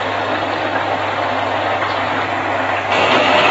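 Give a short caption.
Front-loading washing machine in its wash cycle: the drum turns, tumbling laundry and water sloshing and splashing against the door glass, over a steady low hum.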